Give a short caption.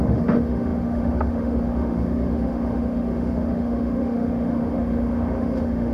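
Passenger train running along the track, heard from on board: a steady rumble under a constant low hum.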